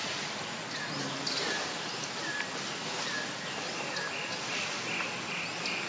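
Steady outdoor background hiss with small birds chirping: short falling chirps repeating about every second, then a quick run of higher chirps near the end.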